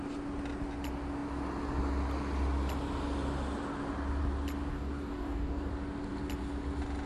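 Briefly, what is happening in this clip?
City street traffic under a steady low hum.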